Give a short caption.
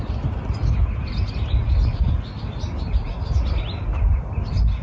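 Songbirds chirping and singing.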